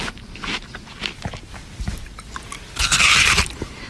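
A dachshund biting and chewing at a hot dog held on a fork: small scattered mouth clicks, then a louder crunching bite a little after three seconds in.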